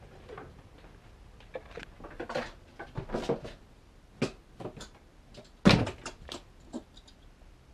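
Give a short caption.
Irregular knocks, clicks and rustles of objects being handled and bumped.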